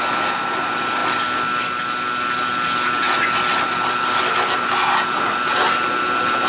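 Pressure washer spraying a high-pressure water jet over a scooter to rinse off the foam: a steady hiss of spray with a constant high whine from the washer's motor and pump.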